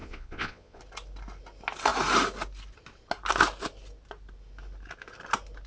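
Clear plastic blister packaging being pried and pulled open by hand: scattered sharp plastic clicks and crinkles, with two louder crackling rustles about two and three and a half seconds in.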